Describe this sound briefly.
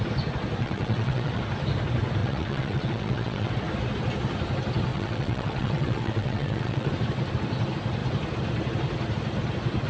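Steady engine hum and road noise from riding a motorcycle through slow city traffic.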